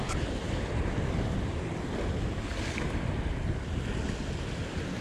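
Wind buffeting the microphone over a steady wash of sea waves.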